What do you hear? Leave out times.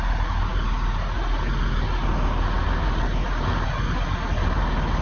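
Semi-truck diesel engine idling, a steady low rumble.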